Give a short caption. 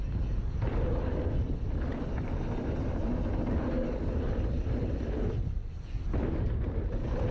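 Ride noise of a Canyon Torque full-suspension mountain bike going downhill on a bike-park trail: knobby tyres rumbling over dirt, drivetrain and frame rattle, and wind on the chest-mounted GoPro's microphone. The noise is steady and loud, with a few brief lulls now and then.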